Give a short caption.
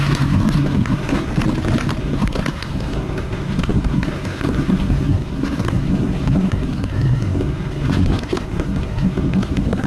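Steady rushing, crackling noise of a mountain bike riding a rough dirt singletrack, with scattered knocks and rattles from the bumps in the trail.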